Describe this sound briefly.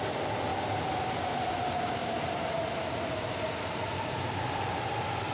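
A metro train pulling into an underground station and braking to a stop: the rumble of wheels on rail and the whine of its electric motors.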